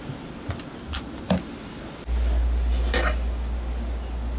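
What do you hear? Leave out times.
A small metal spatula clicking and scraping against a wooden cutting board and rustling parchment paper as soft steamed sweet potato slices are laid down, in scattered light clicks and taps.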